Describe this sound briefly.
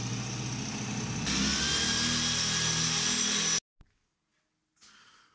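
Corded electric drill running under load, its bit drilling out a seat mount in a car's steel floor pan.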